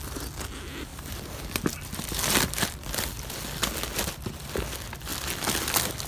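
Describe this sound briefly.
Clear plastic packaging being slit, torn open and crinkled as it is pulled off a packed camp chair's carry bag.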